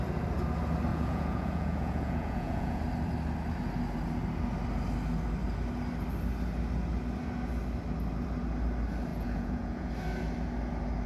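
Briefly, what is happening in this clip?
EMD GP49 diesel locomotive running under load as it hauls a train away: a steady low drone and hum that slowly fades as the train draws off.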